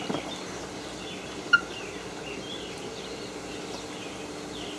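Outdoor ambience: a steady low hum and hiss with a few faint bird chirps, and one short, sharp chirp a little under two seconds in.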